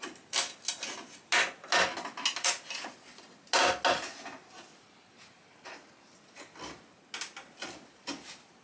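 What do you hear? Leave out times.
Irregular metallic clicks and clinks of a screwdriver working small metal fasteners out of a wooden chair's back panel, with fasteners dropped into a ceramic bowl; a couple of the clinks ring briefly and high.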